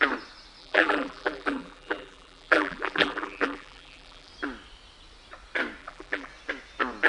Green Frogs, Ellen Brown Lake Road
Green Frogs and various bird species call and sing before a summer sunrise. Ellen Brown Lake Road, Pictou County Nova Scotia.
World Listening Day